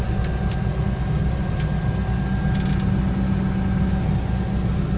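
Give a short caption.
Case 580N backhoe's diesel engine idling steadily, heard from inside the cab.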